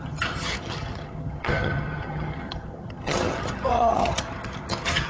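Inline skates clattering on concrete and a metal rail: a few sharp hits of wheels and frames landing, one followed by a brief metallic ring, the loudest about halfway through, with wheels rolling between them.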